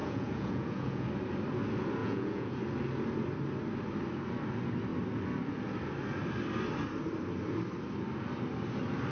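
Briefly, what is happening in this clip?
A pack of dirt-track sport modified race cars with their engines running hard at racing speed. It is a steady, dense engine noise that swells and eases as the cars pass.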